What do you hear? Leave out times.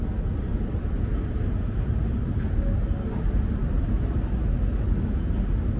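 Subway station ambience: a steady low rumble with no distinct events, the kind of din of trains and machinery that fills a New York subway station.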